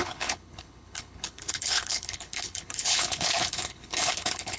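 Foil wrapper of a hockey card pack being torn open and crinkled by hand, a busy run of crackling and rustling that builds from about one and a half seconds in.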